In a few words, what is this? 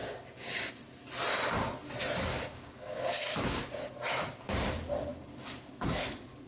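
footsteps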